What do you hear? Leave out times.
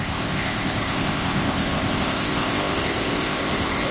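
A sawmill band saw running steadily while ripping a long mahogany plank: a constant mechanical hum under a continuous high sawing hiss.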